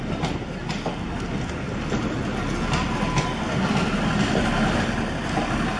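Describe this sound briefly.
Charter train's passenger coaches rolling past, their wheels clicking over rail joints with a steady rumble underneath.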